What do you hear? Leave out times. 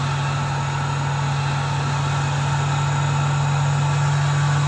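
Small bench lathe running steadily, its motor giving an even hum, spinning a drill fed into a cello bow frog to bore the pilot hole for the eyelet.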